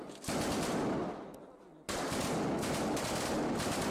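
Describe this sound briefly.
Automatic gunfire.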